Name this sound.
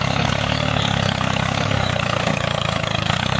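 engine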